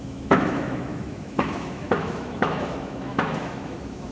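Six sharp knocks at uneven intervals, each ringing briefly, over a steady low hum from the plasma cutting machine's workshop equipment.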